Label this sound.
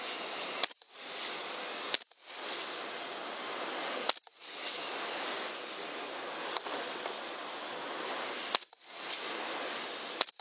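rifle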